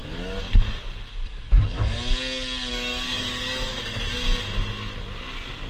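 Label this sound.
motorcycle engine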